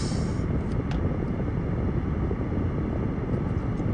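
Steady low rumble of a car running, heard from inside the cabin, with a brief hiss right at the start and a few faint ticks.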